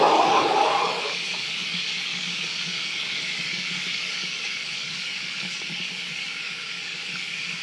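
Hot tub jets churning and bubbling the water. The loud rush drops away abruptly about a second in, leaving a steady softer hiss with a faint low hum.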